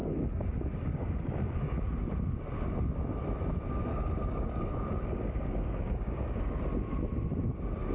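Electric mountain board under way on asphalt: wind rushing over the microphone and tyre rumble, with the whine of its belt-driven Flipsky 6384 brushless motors, a thin tone that rises slightly near the end as the board speeds up.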